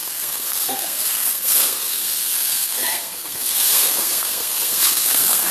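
Dry hay rustling in several swells as armfuls are gathered from the ground and tossed onto a haystack.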